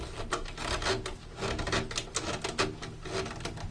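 Screwdriver turning the screw of a band clamp around a 4-inch PVC pipe: a run of quick, irregular clicks and scrapes.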